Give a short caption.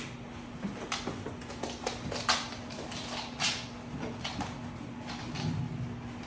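A dog searching for hidden food: its nails click irregularly on a hardwood floor, with short sniffs.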